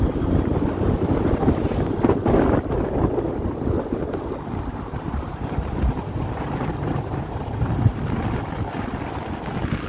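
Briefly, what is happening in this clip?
Yamaha Crypton S small motorcycle riding along at road speed.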